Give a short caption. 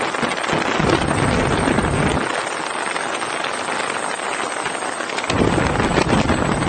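Wind blowing over the microphone of a bass boat running at speed, over the rush of water along the hull.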